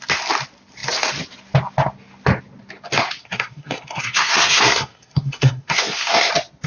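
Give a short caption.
Hockey card box and card packs being torn open and handled.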